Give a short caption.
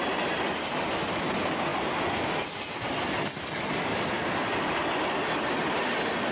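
Freight train of tank cars, boxcars and covered hoppers rolling past at speed: a loud, steady rolling noise of steel wheels on rail.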